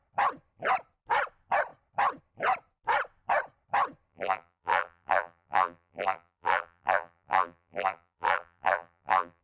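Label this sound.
dog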